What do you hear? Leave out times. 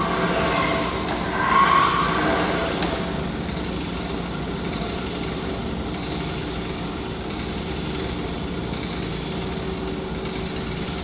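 A small machine running steadily with an even hum, likely the bicycle-wheel, sprocket and chain mechanism of a kinetic sculpture turning.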